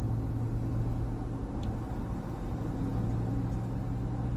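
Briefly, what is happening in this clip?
Porsche engine and road noise heard inside the cabin at a steady, easy pace.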